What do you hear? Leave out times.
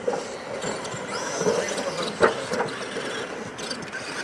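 Radio-controlled monster trucks racing on a dirt track: motors and drivetrains whining under throttle, with sharp knocks as they land off the ramps.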